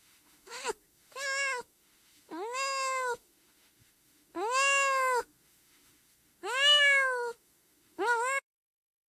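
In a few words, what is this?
cat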